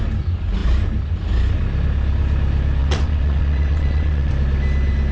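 Skid steer loader's engine running, uneven at first and then steady from about one and a half seconds in, with one sharp click a little past the middle.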